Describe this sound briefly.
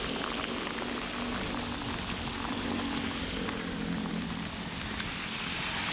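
Wind buffeting the microphone and heavy rain, with tyres hissing over wet road, recorded while riding an electric scooter through a downpour.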